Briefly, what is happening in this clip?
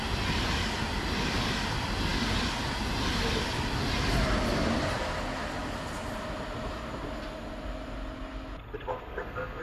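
Deutsche Bahn ICE high-speed train approaching and running past along the platform.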